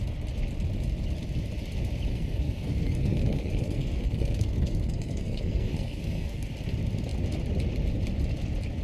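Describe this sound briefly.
Fishing boat's engine running steadily, with water spraying and splashing along the hull.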